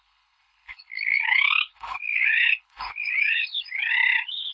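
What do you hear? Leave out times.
Grey noddy (grey ternlet, Anous albivitta) calling: a longer call with a rising sweep opens.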